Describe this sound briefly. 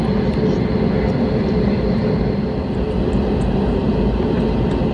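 Airbus A320neo jet engines at takeoff thrust, heard inside the cabin: a steady loud roar with a few held tones over the rumble of the takeoff roll.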